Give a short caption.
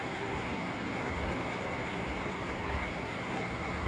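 Steady soft rain falling, an even unbroken hiss.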